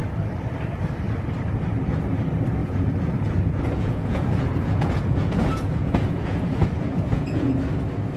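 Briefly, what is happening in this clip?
Steam-hauled passenger train running along the line, heard from an open coach window: a steady rumble of the carriage wheels on the track with scattered clicks as they pass over rail joints.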